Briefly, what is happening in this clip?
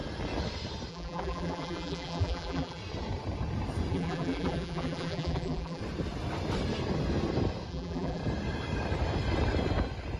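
Passenger coaches rolling past close by: steady wheel-on-rail running noise with frequent knocks from the wheels, and a few brief squealing tones.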